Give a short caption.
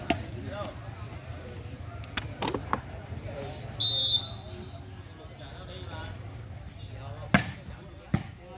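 Volleyball struck by hand during a rally on a sand court.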